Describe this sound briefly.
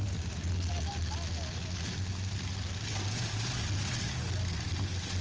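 Demolition derby cars' engines running and revving hard as the cars push and ram one another, with a few sharp impacts along the way, very loud. Voices are heard under the engines.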